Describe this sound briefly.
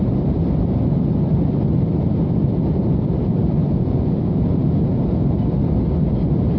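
Steady cabin noise of a Boeing 737 jet airliner in flight: the jet engines and the rush of air along the fuselage heard from inside the cabin, a constant low drone.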